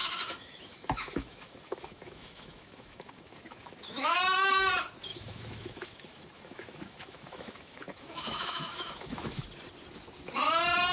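Zwartbles lambs bleating: four separate calls, two short higher-pitched ones and two longer, lower ones that rise and fall, with a few small knocks and rustles in the straw between them.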